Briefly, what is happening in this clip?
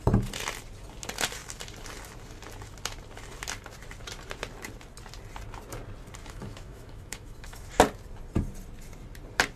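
Dyed gym chalk crushed and squeezed by hand, with irregular crunching and crumbling as chunks break apart into powder and a few louder sharp cracks among them.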